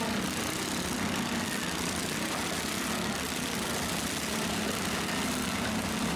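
Several garden tractor engines running together in a steady, unbroken drone.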